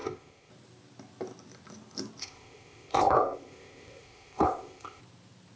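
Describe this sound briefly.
Scattered small clicks and knocks from handling the disassembled webcam's circuit board and plastic parts.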